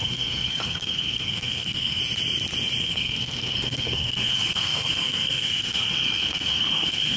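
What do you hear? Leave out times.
Night insects trilling in one steady high-pitched drone.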